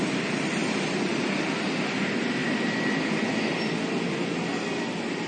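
Steady rumble of city traffic, with no distinct passing vehicle or other event standing out.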